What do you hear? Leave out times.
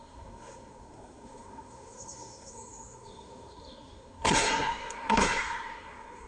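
Two firecrackers going off.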